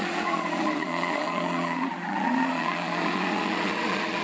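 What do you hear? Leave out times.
1970 Chevy Nova SS's 393 stroker V8 held at high revs while the rear tires spin and squeal through donuts, the revs dipping and climbing again several times.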